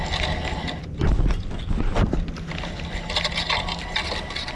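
Close handling noise from a spinning rod and reel held up against the microphone. There are heavy bumps about a second in and again about two seconds in, then small clicks and rustle as the reel is worked.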